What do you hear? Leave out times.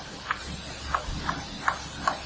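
Chalk tapping on a blackboard as figures are written: about a dozen short, sharp clicks at irregular intervals.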